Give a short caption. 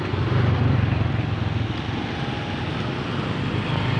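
Road traffic of motorcycles and motor-tricycles running along the street.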